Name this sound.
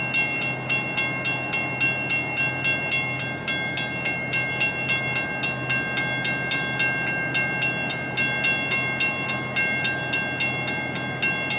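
crossing bell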